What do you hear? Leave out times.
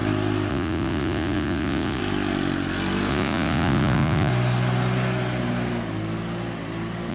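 Small engine of a mini jeep-style vehicle running under way, its pitch rising and falling several times as it speeds up and eases off.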